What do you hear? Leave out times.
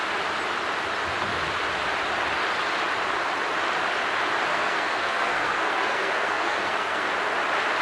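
West Flood Geyser's overflow runoff spilling down a small cascade into a river: steady rushing and splashing of water, the sign of the geyser in moderate overflow rather than eruption.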